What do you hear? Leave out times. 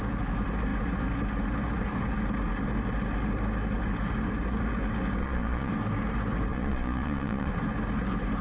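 Open 500-class winged kart's engine running steadily at close range from the onboard camera, with no big revs, over the engines of other karts nearby.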